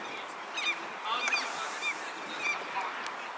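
Birds calling repeatedly in short, high calls over a steady outdoor background hiss.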